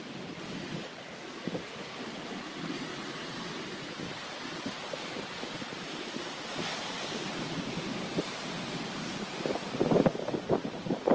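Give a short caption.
Stormy sea surging and breaking against a stone sea wall: a steady rush of surf.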